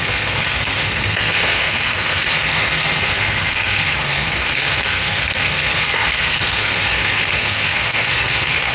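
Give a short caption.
Chicken samgyeopsal and kimchi fried rice sizzling steadily on a grill pan over a portable gas stove, with a few light clicks.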